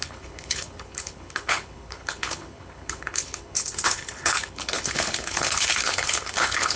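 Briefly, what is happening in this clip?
Thin cellophane wrapper crackling and crinkling as it is torn off a plastic MiniDisc case.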